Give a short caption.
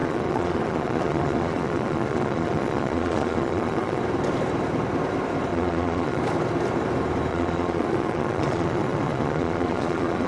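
Steady drone of a riverboat's engine running, heard from on board, with a constant hiss over it.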